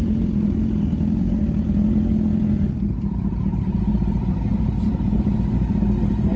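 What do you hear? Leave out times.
Several superbike engines idle together, the nearest a BMW S1000RR's inline-four.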